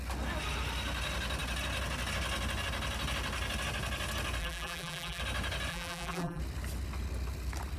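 Starter motor cranking an old ex-RAAF military truck's engine for about six seconds without it firing, then cutting off abruptly. The engine stalled in deep river water, probably with water in the distributor. A single knock near the end.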